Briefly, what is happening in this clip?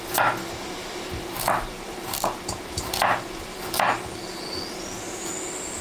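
Chef's knife dicing a carrot on a wooden cutting board.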